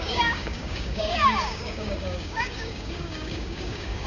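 Young girls calling out and crying out as they play, the loudest a high, falling cry about one and a half seconds in, over a steady low rumble of background noise.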